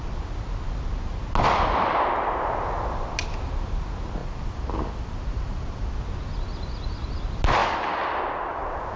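Two pistol shots about six seconds apart, each a sharp crack that echoes and dies away over about a second. A much fainter sharp crack falls between them.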